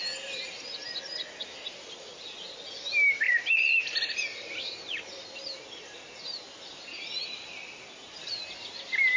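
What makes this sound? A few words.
bird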